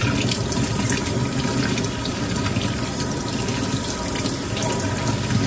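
Kitchen faucet running steadily into the sink, water splashing over a small toy held under the stream.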